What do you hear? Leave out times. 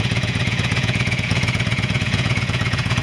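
2004 Harley-Davidson Road King Classic's Twin Cam 88 V-twin engine, just started.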